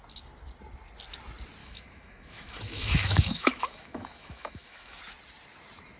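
A small toy car dropping into a plastic tub of water with one splash about three seconds in, with a few faint clicks before and after it.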